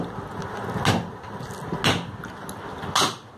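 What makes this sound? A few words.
grinding stone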